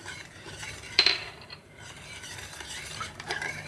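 Metal spoon stirring sugar syrup in a small stainless steel saucepan, scraping around the pan, with one sharp clink of spoon on metal about a second in.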